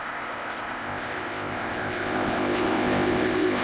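SBB Re 620 (Re 6/6) six-axle electric locomotive hauling a freight train past at close range: the rumble of wheels on rail grows steadily louder as it approaches, with a steady hum rising over the last couple of seconds, and the freight wagons then roll by.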